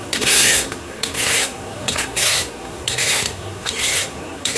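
Y-shaped vegetable peeler scraping the skin off a raw carrot in a series of short strokes, about one a second.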